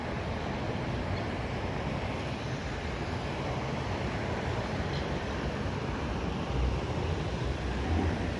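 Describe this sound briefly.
Rushing, churning whitewater of a river-rapids raft ride around the raft, with a waterfall pouring down the rockwork alongside: a steady wash of water noise.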